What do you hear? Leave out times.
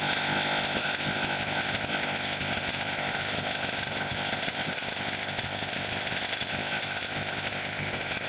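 A long pagara firecracker string burning along the street, its firecrackers going off so fast the bangs blur into one steady, loud crackle.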